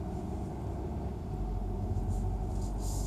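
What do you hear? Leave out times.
Car cabin sound of the car's engine idling while it stands in traffic.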